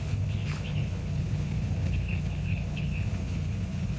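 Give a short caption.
A steady low rumble throughout.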